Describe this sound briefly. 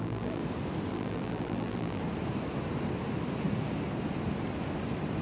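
Flash-flooding hill river rushing over rocks: a steady, dense rush of fast white water.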